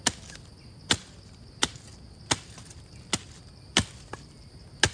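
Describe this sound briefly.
Large knife chopping into the base of a thin sapling.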